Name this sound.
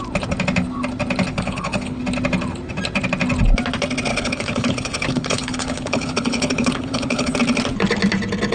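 chisel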